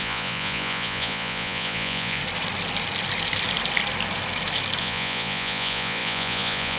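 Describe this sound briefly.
A steady stream of water pouring onto mated industrial connectors and the wet panel around them, with a continuous, even splashing noise: a water-spray test of the connectors' waterproof sealing.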